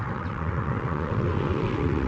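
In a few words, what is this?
road traffic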